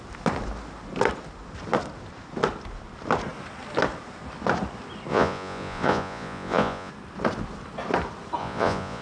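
A marching troop's shoes stamping in unison in time, one sharp stamp about every two-thirds of a second.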